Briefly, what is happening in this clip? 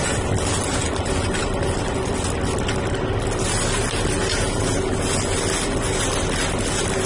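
Eating by hand in a plastic food glove: the glove crinkling as rice and food are picked from a styrofoam box, and chewing. Faint, over a steady background hiss.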